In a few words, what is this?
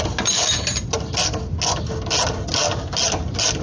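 ratchet wrench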